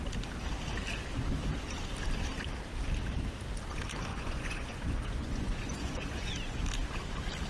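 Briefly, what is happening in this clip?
A kayak being paddled over choppy salt water: water splashing and dripping off the paddle, with a few sharp splashes, over a low wind rumble on the microphone.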